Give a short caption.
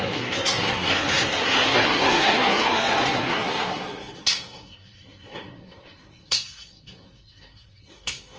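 Steel frame of a folding solar-panel trolley being folded.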